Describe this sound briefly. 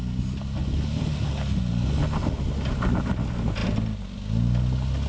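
Nissan Patrol 4WD's engine working under load as it crawls up a rocky climb, with stones knocking and crunching under the tyres.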